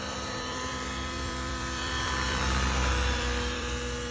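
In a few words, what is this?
RC helicopter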